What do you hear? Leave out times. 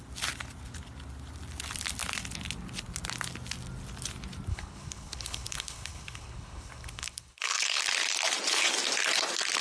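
Dried clay coating being cracked, torn and crumbled in the hands.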